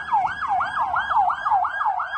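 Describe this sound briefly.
Police car siren in a fast yelp.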